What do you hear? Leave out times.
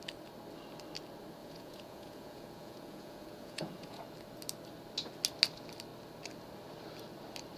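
Lock picks and a tension wrench being worked in a hand-held lock: scattered small metallic clicks and scratches at irregular intervals.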